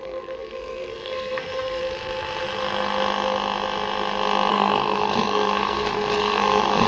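Ambient soundtrack drone: steady held low tones under a wash of noise that swells gradually louder and cuts off suddenly at the very end.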